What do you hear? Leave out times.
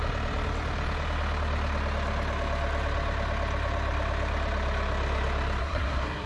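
Diesel engine of a Desta 3-tonne off-road forklift running as the forklift drives.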